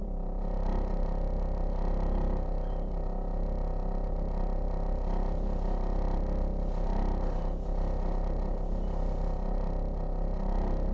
This is the sound of the thin glass windows in the old town hall being rattled by some building works or traffic outside. It interrupted all the way through an interview I was conducting in the space so I decided to give this sound a recording all of its own.